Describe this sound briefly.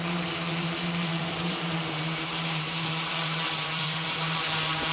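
Multirotor drone's electric motors and propellers buzzing steadily in flight: one unchanging pitch with many overtones above a hiss.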